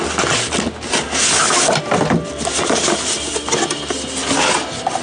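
Cardboard box parts and plastic packaging being handled as a box is unpacked: scattered taps, scrapes and rustling, with a longer rustle about one and a half seconds in.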